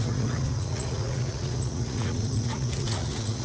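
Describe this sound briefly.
Dogs' paws scuffling and crunching through dry fallen leaves as two dogs chase each other, heard as scattered light ticks over a steady low hum.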